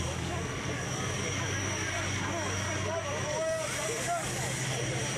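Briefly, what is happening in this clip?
Fire pump engine running steadily, with many people talking in the background.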